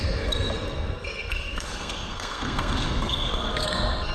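Badminton doubles rally: shoes squeaking on the wooden court floor in many short chirps, footfalls thudding, and sharp clicks of rackets hitting the shuttlecock.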